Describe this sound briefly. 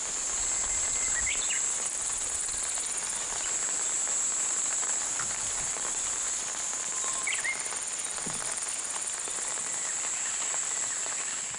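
A steady high-pitched insect chorus.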